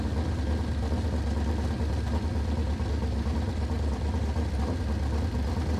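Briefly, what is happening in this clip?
Bracket-racing dragster's engine idling steadily and loudly on the starting line.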